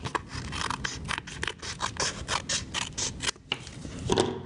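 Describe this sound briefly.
Small paper snips cutting through cardstock layered with designer paper: a quick run of crisp snips as the excess edges are trimmed off.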